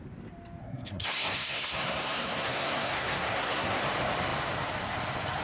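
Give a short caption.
A 1971 Buick Riviera GS's 455 V8 starts up.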